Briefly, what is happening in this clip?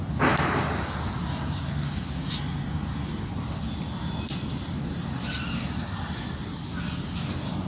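Folded paper units of a 3D origami model being handled and pushed into place: faint crinkling with scattered small sharp clicks.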